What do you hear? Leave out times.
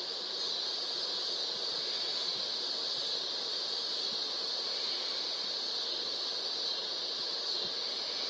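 Hampton Bay St Claire ceiling fan running steadily, a high, even hiss-like whine.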